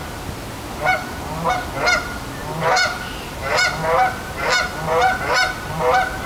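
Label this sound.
wood duck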